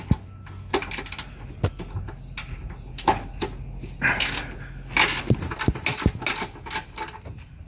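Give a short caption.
Hand ratchet wrench clicking rapidly in long runs while working a rear motor-mount bolt.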